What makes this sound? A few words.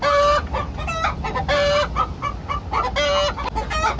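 chicken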